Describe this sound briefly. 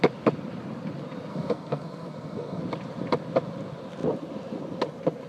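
Longboard wheels rolling on a concrete path: a steady rumble broken by sharp clicks, often two in quick succession, as the wheels cross the joints in the pavement.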